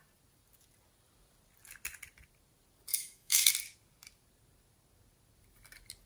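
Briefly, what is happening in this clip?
Small plastic topping containers handled and opened: scattered clicks and taps.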